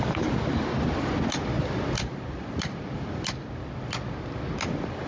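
Hammer tapping a metal chisel into rock while chipping a fossil out: six sharp, evenly spaced metallic taps about two-thirds of a second apart, after a lighter tap at the start.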